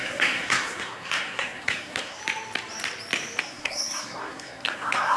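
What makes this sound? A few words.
footsteps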